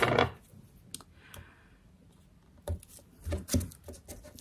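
A brief rasp of masking tape being pulled off its roll at the start, then scattered light clicks and taps as a clear acrylic stamp block and card are handled on a cutting mat.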